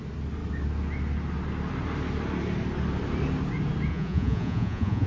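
Diesel-electric locomotive hauling a passenger train on approach, its engine a steady low drone that grows louder. Birds chirp a few times over it.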